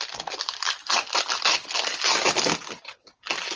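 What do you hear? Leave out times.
Foil wrapper of a basketball trading-card pack crinkling and tearing as it is opened by hand: a dense run of crackles and rustles.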